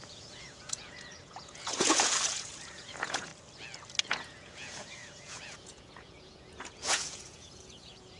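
A splash of water about one and a half seconds in as a freshly caught asp is let go back into the lake, with a shorter rush of noise about six and a half seconds in. Waterfowl call in the background throughout, with a few light clicks.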